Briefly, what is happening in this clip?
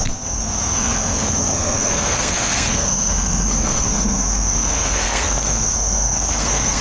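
Insects trilling steadily at a high pitch.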